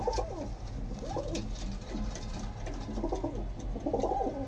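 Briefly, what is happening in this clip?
Domestic pigeons cooing over and over, with a few loud bursts of wing flapping.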